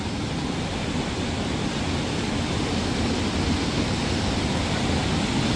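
Waterfall rushing with a steady, even sound of falling water.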